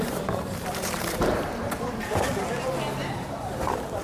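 Goods being rummaged in a bin of secondhand household items: a few sharp knocks and clatters of ceramic and plastic wares, the loudest about two and a half seconds in, with people talking in the background.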